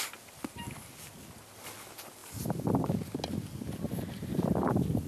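Wind buffeting the microphone outdoors: a loud, uneven low rumble that sets in about two and a half seconds in, after a quieter stretch with a short hiss and a single click.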